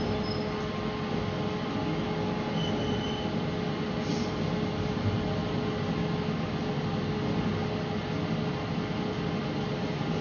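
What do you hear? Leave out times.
Traction elevator car, a new SMW installation, in operation.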